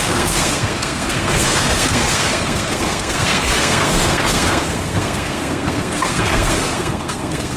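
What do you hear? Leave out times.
Six-story cold-formed steel building shaking on a shake table during an earthquake simulation.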